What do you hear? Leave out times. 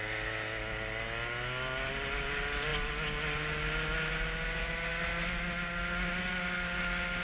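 Racing kart engine heard from on board at full racing speed.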